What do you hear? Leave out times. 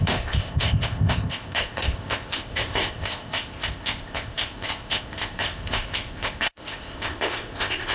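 Hand-pumped hydraulic engine crane being worked.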